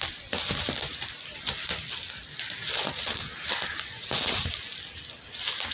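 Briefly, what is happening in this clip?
Kittens scrambling and pouncing on woven plastic sacks.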